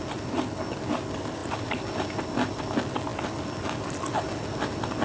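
A person chewing fruit with the mouth closed, close to the microphone: irregular small clicks and smacks, a few a second.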